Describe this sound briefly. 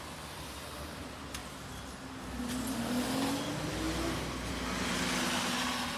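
Orion V transit bus passing close by.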